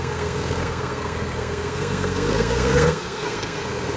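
Engine of an off-road 4x4 running under load as it crawls over rough ground. The revs rise from about two seconds in and drop off suddenly at about three seconds, with a sharp knock at that moment.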